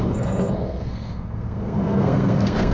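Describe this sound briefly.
Ram ProMaster van's sliding side door being unlatched and rolled open on its track.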